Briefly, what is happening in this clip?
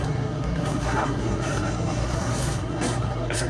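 Steady low room hum.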